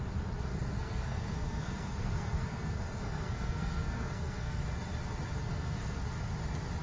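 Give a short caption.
Heavy truck heard from inside the cab on a wet downhill run with its retarder engaged two notches: a steady low rumble from the engine and drivetrain under an even hiss of tyres on the wet road.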